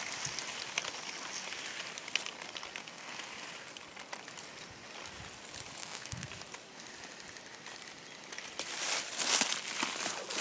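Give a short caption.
Dry leaf litter rustling and crackling in irregular bursts as a Northern Pacific rattlesnake crawls through it and the person filming follows on foot.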